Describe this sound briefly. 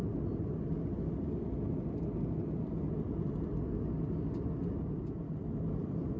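Airbus A321LR cabin noise in cruise: a steady low noise of airflow and engines, heard from inside the cabin by a window seat.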